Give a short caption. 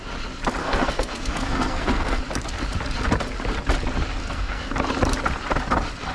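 Mountain bike riding fast down a rough trail: tyres rolling and crunching over dirt, rock and dry leaves, with steady rattling and knocking from the bike over the rough ground and a heavy low rumble.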